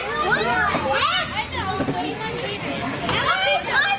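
Several children's high-pitched voices chattering and calling out over one another.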